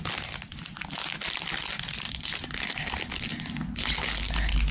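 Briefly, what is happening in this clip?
Pokémon card packaging being opened by hand: the plastic blister pack and the foil booster wrapper crinkling and tearing in a dense run of crackles and rips.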